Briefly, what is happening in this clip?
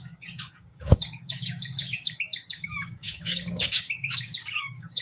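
A flock of budgerigars chirping and chattering continuously in many overlapping short calls.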